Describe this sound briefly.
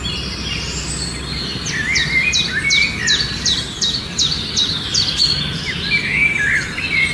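Birds chirping, with short calls and fast trills of rapidly repeated notes, over a steady low hum.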